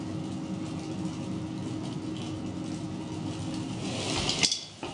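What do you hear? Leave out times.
PC cooling fan fitted with a 3D-printed static-pressure boost adapter, running steadily as it blows air into a large plastic bag.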